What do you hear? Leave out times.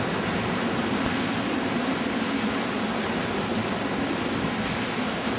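Hurricane wind and driving rain, a loud, steady rush with wind buffeting the microphone.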